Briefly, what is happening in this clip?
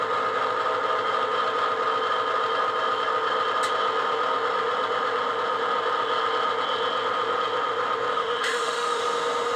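Diesel engine sound of a Class 70 locomotive, played by a model railway DCC sound decoder through a small speaker in a stationary Bachmann model.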